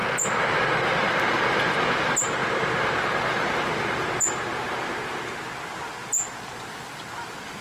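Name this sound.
bird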